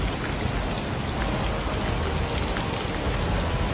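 Heavy downpour on a flooded street: a steady hiss of rain with running floodwater.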